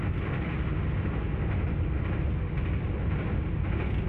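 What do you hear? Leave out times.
Train running at speed heard from inside the locomotive cab while crossing a steel truss bridge: a loud, steady rumble with a repeated clatter of the wheels.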